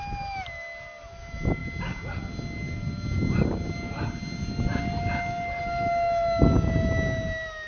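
Whine of the RC foam plane's electric ducted fan, a Phase 3 F-16 unit driven by a brushless motor, in flight overhead: a steady high tone that steps down a little in pitch about half a second in and then holds. Wind buffets the microphone, loudest near the end.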